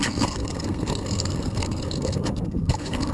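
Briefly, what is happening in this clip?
Specialized Rockhopper Pro mountain bike riding fast down dirt singletrack, heard through a handlebar-mounted action camera: a steady loud rumble of tyres on the trail and wind on the microphone, with occasional knocks over bumps.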